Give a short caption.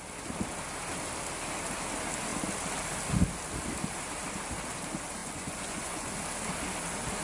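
Heavy desert downpour hissing steadily, with a few short low thumps.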